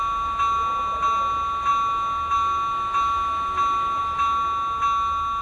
Train bar at Altea, Hiszpania - (28) BI Train passing
Binaural recording while barrier dropped, waiting for the train to pass.
Zoom H2n, Soundman OKM